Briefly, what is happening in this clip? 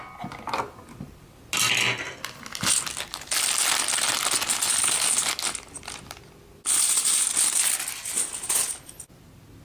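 Hands handling a plastic toy claw machine: scattered clicks and knocks of plastic.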